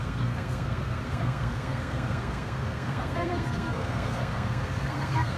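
A ferry's engine running with a steady low drone, under the voices of passengers talking.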